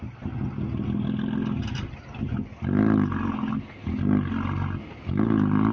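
Bogged-down truck's diesel engine running under load, then revved hard in three short surges in the second half as the stuck truck tries to drive out of deep mud.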